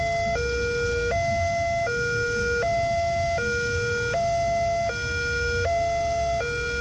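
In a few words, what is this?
crossing siren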